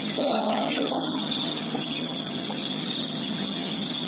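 A steady, high-pitched chorus of insects buzzing without pause, with a brief voice sound about half a second in.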